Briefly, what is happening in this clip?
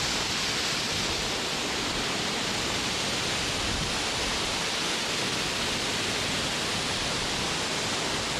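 Waterfall pouring down a rock face into a pool close by: a steady, unbroken rush of falling water.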